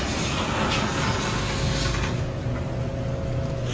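Elevator car entered from a parking garage: the garage's even background noise falls away about two seconds in and a steady hum is left as the centre-opening doors slide shut.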